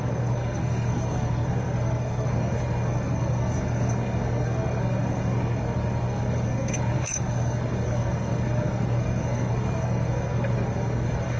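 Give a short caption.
Metal rings of a fabric martingale dog collar clicking lightly now and then as the collar is handled and its loop pulled, over a steady low hum.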